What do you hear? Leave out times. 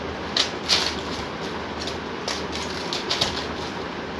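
Light handling noise: scattered short rustles and clicks of small items being moved about, over a steady background hiss.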